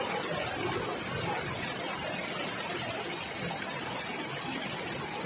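Steady rushing noise of heavy rain and floodwater flowing across a stone temple floor.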